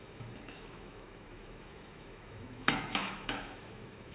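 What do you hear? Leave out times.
Metal spoon clinking against a glass bowl while scooping corn kernels.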